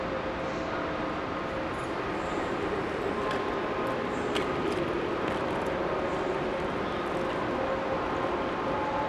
Trainstation, Flughafen, Squaire, Frankfurt am Main, Deutschland - Empty trainstation with some voices
In this recording a man is asking for money: Haben Sie vielleicht an Finanzen, was nur durch den Tag helfen könnte. And later: Alles ein bischen haarig so seit Corona. Na Guten Tag. Begging is forbidden at German train stations. The same guy will later be thrown out of Terminal 1 (also recorded, hear there...)
Hessen, Deutschland, 24 April 2020